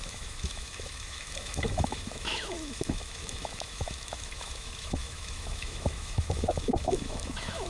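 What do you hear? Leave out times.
Underwater ambience heard through a submerged camera housing: a low steady rush scattered with short clicks and crackles.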